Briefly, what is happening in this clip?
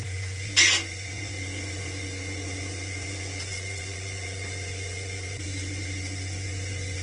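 Electric potter's wheel running with a steady low hum and a faint higher whine. A few short, sharp clicks and scrapes break in now and then.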